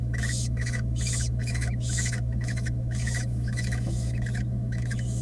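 Barn owls in a nest box giving short rasping hisses, about three a second, over a steady low electrical hum.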